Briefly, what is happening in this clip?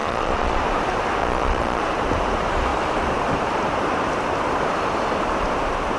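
Steady rushing of a river's current flowing over a shallow, rippling stretch.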